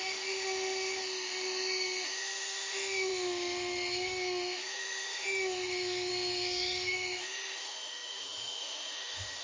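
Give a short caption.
Dremel rotary tool carving wood at high speed: a steady whine that dips and recovers in pitch over and over as the bit is pressed into the wood and eased off.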